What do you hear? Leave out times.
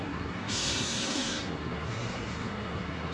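A lifter breathing hard through a heavy barbell bench-press set.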